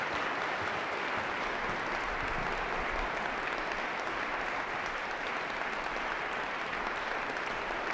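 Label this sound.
audience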